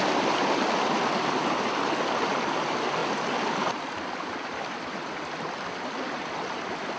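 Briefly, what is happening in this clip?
Rushing water, a steady noisy flow from a stream swollen by heavy rain.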